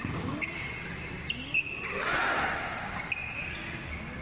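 Badminton rally on an indoor court: rackets hitting the shuttlecock, with short high squeaks from players' shoes on the court floor and spectators' voices. A short swell of crowd noise comes about halfway through.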